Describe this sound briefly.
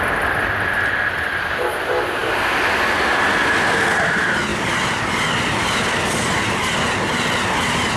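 Amtrak passenger train hauled by a Siemens ACS-64 electric locomotive passing at speed.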